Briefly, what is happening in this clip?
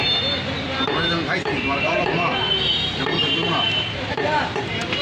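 A heavy cleaver chopping beef into chunks on a wooden log chopping block: repeated sharp chops at uneven intervals, about ten of them.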